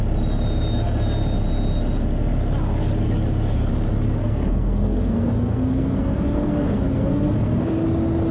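Volvo B7TL double-decker bus heard from inside while under way: steady engine and road rumble. About halfway through, the engine cooling fan starts up with a wail that rises in pitch and wavers up and down. The fan is a fault that runs regardless of whether the engine is hot or not.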